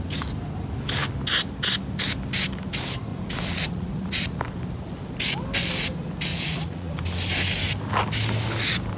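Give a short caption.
Aerosol spray can being sprayed onto a bare steel car subframe in many short hissing bursts.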